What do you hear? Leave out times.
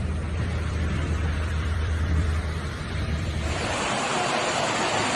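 Steady rushing of floodwater and rain.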